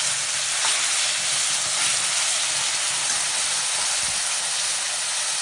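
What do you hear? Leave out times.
Onion, ginger and garlic paste frying in hot oil in a kadhai, a steady sizzle, with a few light taps of the metal spatula as it is stirred.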